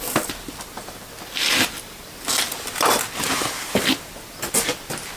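Firebricks being handled and stacked: a series of short, dry scrapes and knocks of brick against brick, the loudest about three seconds in.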